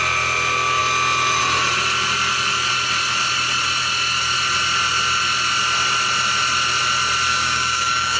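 CNC flat-bed lathe running a machining cycle on bar stock: a steady high-pitched motor whine over a low hum. Its pitch steps up slightly about one and a half seconds in, and it stops abruptly near the end.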